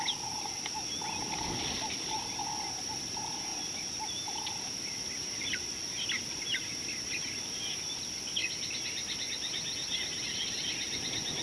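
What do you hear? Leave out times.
Wild birds chirping and calling in short, scattered notes over a steady high-pitched drone.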